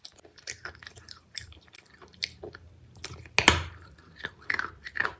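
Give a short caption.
A person biting and chewing food, with irregular crunches and mouth clicks.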